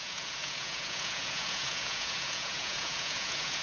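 Frozen mixed vegetables sizzling in a hot electric skillet: a steady hiss.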